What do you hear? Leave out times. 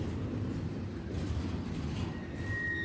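Double-stack intermodal freight train passing close by: a steady, loud rumble of wheels and cars on the rails with occasional clanks.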